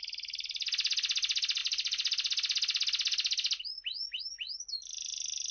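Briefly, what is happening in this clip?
Domestic canary singing: a long, high, very rapid trill of fast-repeated notes.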